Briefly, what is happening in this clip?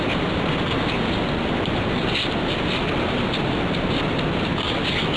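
Folded paper origami modules being slid by hand onto the pockets of a paper ring.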